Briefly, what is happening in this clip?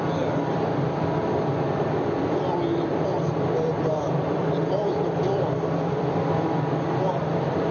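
Paint spray booth's main exhaust fan running.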